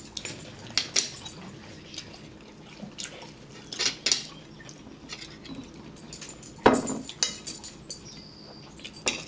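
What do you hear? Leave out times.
Fork and knife scraping and clinking on a plate while cutting pizza: irregular short clicks and scrapes, with one louder knock late on.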